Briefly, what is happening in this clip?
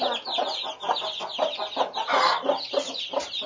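A brood of newly hatched chicks peeping without pause, a rapid stream of high, downward-sliding peeps, with a mother hen's low clucking underneath.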